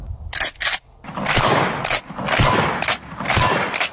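Pump-action shotgun: a few clicks of shells being pushed into the magazine, then repeated shots about a second apart, each followed by the clack of the slide being worked.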